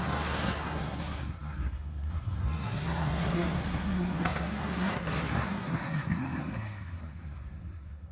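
Off-road race buggy's engine revving hard on the course: the revs dip, climb again about three seconds in and are held high with quick blips, then drop away and fade near the end.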